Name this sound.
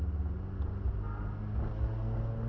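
car engine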